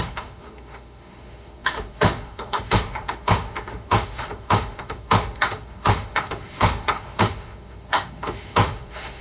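Hand-operated tube beading tool clamped in a bench vise, its handle worked in short strokes around an aluminium intake pipe. It gives a sharp metal click at each small bite, about one every two-thirds of a second, as it rolls a raised bead into the pipe to hold the hose clamp and seal.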